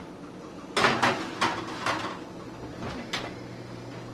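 A few sharp knocks and clinks of kitchen handling, like dishes or a cupboard, about a second in, with one more a little past three seconds. A steady low hum lies underneath.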